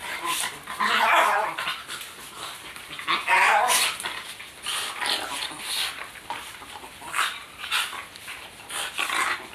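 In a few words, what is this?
dog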